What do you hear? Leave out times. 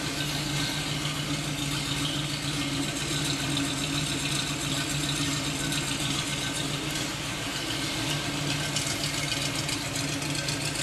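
A 1961 Corvette's dual-quad 283 V8 starting.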